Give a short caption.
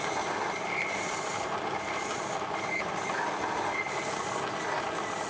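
Small metal lathe running steadily with its chuck spinning.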